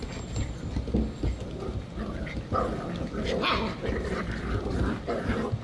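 Dachshund puppies play-fighting: small growls and short barks over scuffling, with a sharp knock about a second in.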